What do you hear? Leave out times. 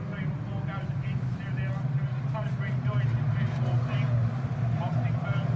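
A pack of banger race cars lapping the oval track together, their engines blending into one steady, continuous noise.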